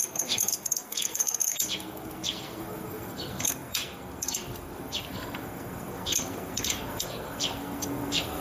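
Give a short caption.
Small metallic clicks and scrapes of a spark plug tool against the engine as a new spark plug is threaded into a motorcycle cylinder head by hand, with a few louder clinks.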